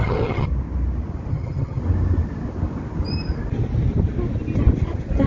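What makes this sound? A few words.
street ambience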